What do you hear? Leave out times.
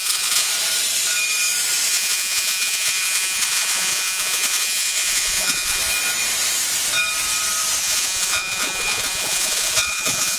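Loud, steady hiss of steam blowing from the open cylinder cocks of a small 0-6-0 steam locomotive as it starts slowly away. A faint ringing tone comes and goes on and off.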